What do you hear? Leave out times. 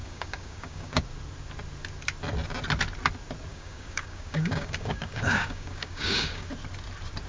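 Scattered plastic clicks, knocks and scrapes from handling a truck door's power window switch panel and prying at its wiring connectors with a screwdriver, over a low steady hum.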